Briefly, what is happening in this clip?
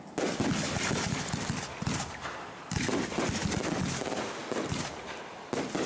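Aerial fireworks display.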